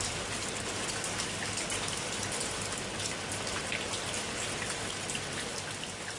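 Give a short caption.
Steady rain falling on leaves and wet concrete steps, a constant hiss dotted with many separate drop ticks.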